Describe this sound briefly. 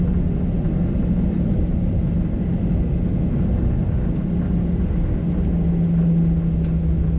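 Cabin noise inside an Airbus A319 taxiing after landing: the engines at idle give a steady hum, over a low rumble from the airframe and wheels.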